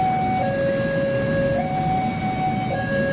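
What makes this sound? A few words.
crossing alarm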